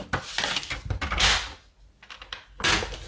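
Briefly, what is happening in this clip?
Cardstock and craft tools handled on a tabletop: paper rustling and sliding.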